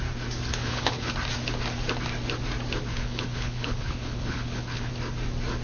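Handheld scraping tool stroked over oiled skin of the upper back, a quick regular run of short scrapes at about three a second. This is instrument-assisted soft-tissue work on tight, knotted muscle.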